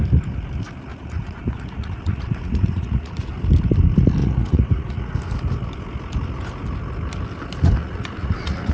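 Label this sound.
horse hooves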